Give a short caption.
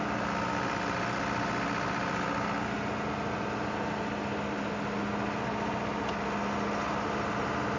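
John Deere diesel engine of a 2006 Kohler 60 kW generator running at steady speed, with no load on the load bank.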